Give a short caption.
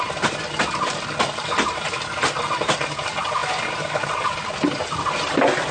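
Water running steadily from a standpipe onto a concrete floor, with the splashing and rubbing of clothes being washed by hand in a steady rhythm.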